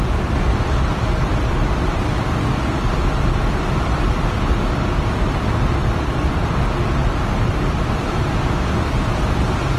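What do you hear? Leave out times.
Steady wind rumble on the microphone and the rush of churning sea water between two ships underway at sea.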